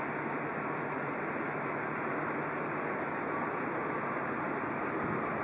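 Boeing 777-200ER jet engines at takeoff thrust during the takeoff roll: a steady rushing noise with no change in level.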